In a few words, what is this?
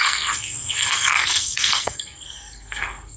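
bird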